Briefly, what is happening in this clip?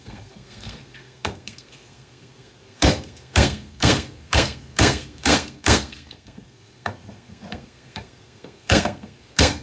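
Hammer blows on a Bissell handheld vacuum cleaner as it is smashed apart.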